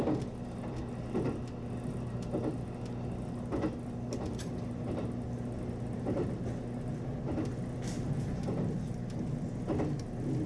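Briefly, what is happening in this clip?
A JR Kyushu 783 series electric limited express running at speed, heard from inside the front car: a steady hum under the running rumble.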